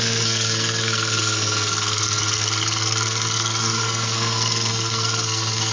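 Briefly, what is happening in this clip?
Small engine of a portable rice thresher running steadily at constant speed, its pitch sagging slightly a couple of times.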